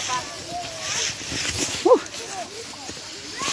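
Young children's voices chattering and calling out, with a short loud call about one and a half seconds in, over the crunching rustle of dry fallen leaves underfoot.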